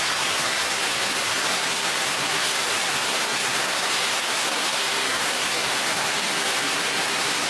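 Mountain stream rushing over rocks: a steady, even rush of white water that does not change.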